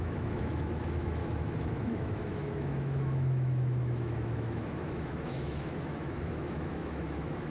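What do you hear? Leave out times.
Cabin sound of a 2012 New Flyer Xcelsior XN40 city bus under way, its Cummins Westport ISL G natural-gas engine pulling.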